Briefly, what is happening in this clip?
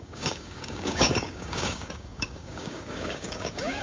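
Camping gear being handled in a canvas duffel bag: fabric rustling and scraping.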